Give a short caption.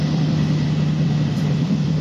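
Steady running noise inside a passenger train carriage moving at speed: a constant low hum over an even rushing rumble.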